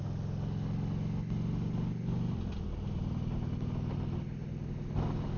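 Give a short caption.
Harley-Davidson FLHTK Ultra Limited V-twin engine running steadily at road speed, heard from the rider's helmet headset.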